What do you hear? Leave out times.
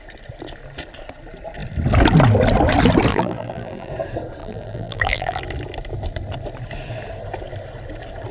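Underwater sound through a diver's camera housing.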